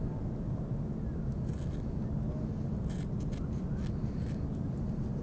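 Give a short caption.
A steady low rumble.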